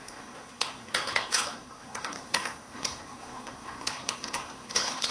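Scattered light clicks, taps and brief scrapes of a hand tool working on the cylinder head of a Honda CB550 engine, busier near the end.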